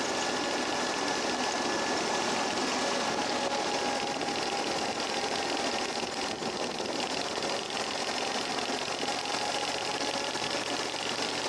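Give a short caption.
The 16-horsepower Briggs & Stratton industrial V-twin petrol engine that powers a 1.6-inch-scale EMD F7 riding locomotive runs steadily while pulling the train along the track.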